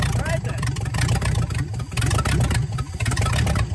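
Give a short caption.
The 1957 Plymouth Belvedere's engine running, held on the throttle by hand at the carburetor.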